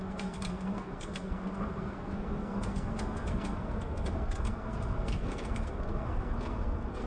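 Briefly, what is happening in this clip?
Riding noise from an e-bike in motion: a steady rumble of wind and tyres, with frequent light rattles and clicks and a low hum that shifts in pitch.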